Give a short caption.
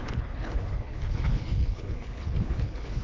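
Wind buffeting the microphone of a camera riding on an electric mountain bike at speed, a steady loud rumble, with scattered clicks and rattles from the bike over the trail.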